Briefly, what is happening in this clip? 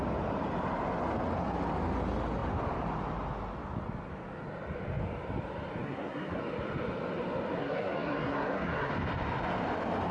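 Turboprop aircraft engines heard in a string of short field recordings joined by abrupt cuts. First comes an Embraer EMB-120's propellers droning steadily at a low pitch. It ends in a steady rushing engine noise from a twin turboprop on approach to land.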